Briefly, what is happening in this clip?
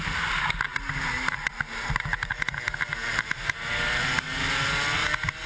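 A 125cc two-stroke kart engine at racing speed, heard from a helmet camera: its pitch climbs as the driver accelerates, drops back when he lifts for corners, and holds a long steady high note along the straight. Wind noise rushes over the microphone throughout.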